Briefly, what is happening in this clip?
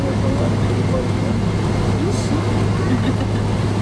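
Steady low hum inside a Boeing 777-200 airliner cabin as the plane taxis after landing, with indistinct passenger chatter underneath.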